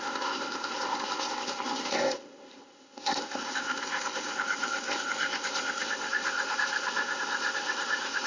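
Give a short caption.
Pioneer CT-F500 cassette deck's tape transport winding: a brief fast-forward whirr is cut off by a loud key clunk.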